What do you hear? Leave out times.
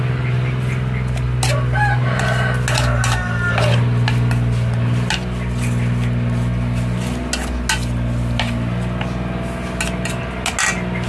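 Chopsticks clicking and tapping against an aluminium bowl as fish are turned in their salt and lemongrass marinade.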